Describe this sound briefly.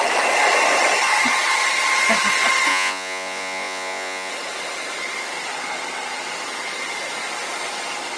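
Handheld hair dryer blowing to dry freshly painted dots.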